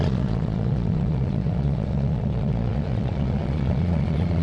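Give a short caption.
Harley-Davidson V-twin motorcycle engines running at low revs, steady and loud.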